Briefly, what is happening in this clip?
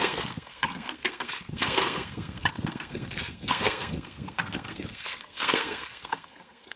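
A plastic bucket bailing muddy water out of a shallow ditch.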